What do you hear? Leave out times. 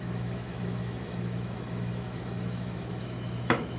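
Steady low hum of a rolled-ice-cream machine's refrigeration unit running under the cold steel plate.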